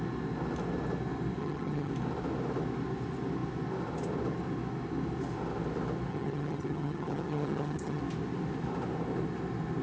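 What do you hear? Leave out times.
Steady mechanical rumble and hum of laboratory equipment running.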